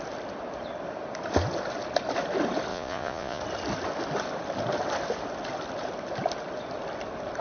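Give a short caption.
River water running over a rocky bed, a steady rushing flow, with a few brief gurgles and small splashes scattered through it.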